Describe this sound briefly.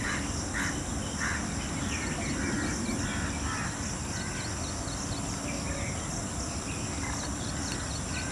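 Outdoor nature ambience: assorted bird calls and chirps over a steady high-pitched insect drone, with a few sharp clicks scattered through it.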